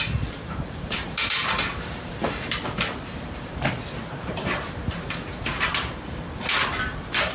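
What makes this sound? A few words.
ladder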